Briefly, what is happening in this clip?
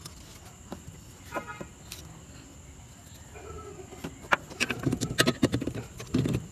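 Hands working the wiring and plastic plug of an H4 LED headlight bulb behind a car's headlight housing.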